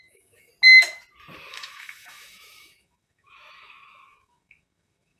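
CyberPower 1500VA UPS beeping as it powers up on mains: two short, high-pitched beeps about a second apart.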